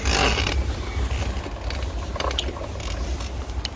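Low wind rumble on the microphone with irregular scattered clicks and a brief rustle near the start, from a camera carried along a path.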